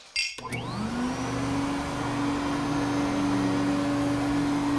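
Vacuum cleaner switched on with a click about half a second in. Its motor spins up in a rising whine over about a second, then runs steadily with a hum and a hiss of rushing air.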